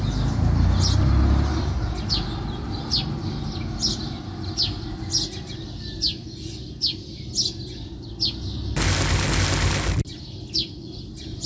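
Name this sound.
bird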